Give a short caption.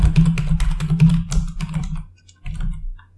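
Typing on a computer keyboard.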